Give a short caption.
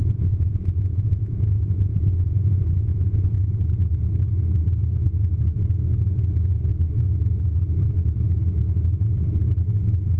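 Steady low rumble of an airliner's jet engines and rushing air, heard inside the cabin while climbing after takeoff.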